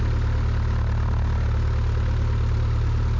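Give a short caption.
Cessna 172's piston engine and propeller running at low taxi power, a loud, steady drone that holds even throughout.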